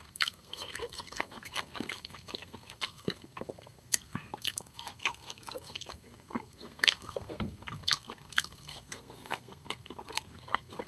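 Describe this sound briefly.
Close-miked chewing and crunching of a plant-based burger meal, many small wet clicks and crunches in an uneven run.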